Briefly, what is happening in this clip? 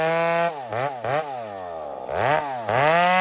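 Chainsaw bucking small logs: the engine is throttled up into a cut and eases off again, over and over in quick succession.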